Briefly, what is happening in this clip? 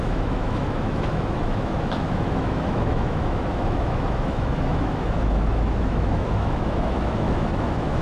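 Steady city street traffic.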